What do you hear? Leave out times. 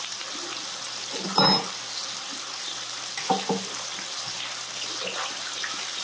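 Sliced duck meat sizzling in a frying pan: a steady high hiss, with scattered soft clicks and short eating sounds over it.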